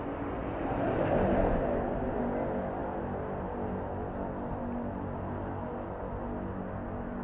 hidden sounds, traffic filtered by a barrier blocking cars from entering a paid car park at Tallinns main train station.